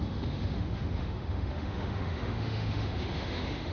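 Steady low rumble and rush of a double-stack intermodal freight train's container cars rolling past on the track below.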